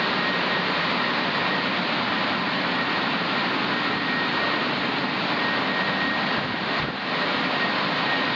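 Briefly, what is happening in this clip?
Blow-dryer fans of an automatic rollover car wash running as the drying gantry passes over the car.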